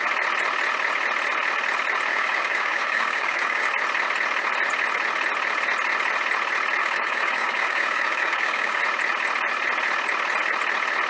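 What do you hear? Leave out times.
Ford 7.3-litre IDI V8 diesel in a 1993 F-350 idling steadily.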